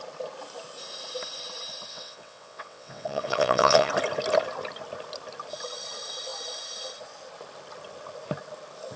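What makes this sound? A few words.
scuba regulator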